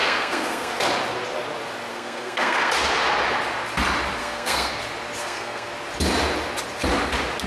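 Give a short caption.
An aluminium hook ladder banging and clanking against the window sills of a climbing tower as it is hooked on and climbed. There are about eight irregular knocks that ring on in the hall's echo.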